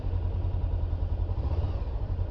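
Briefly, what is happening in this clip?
Honda CBR400R's parallel-twin engine running as the motorcycle is ridden, with a steady low hum. The revs swell and ease a little a couple of times.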